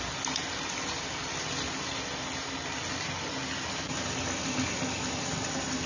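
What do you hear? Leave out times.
Bathtub tap running, a steady stream of water splashing onto the tub floor near the drain.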